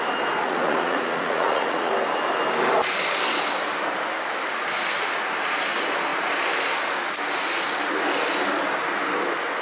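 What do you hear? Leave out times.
UH-60 Black Hawk helicopter flying past at a distance: a steady rotor and turbine rumble.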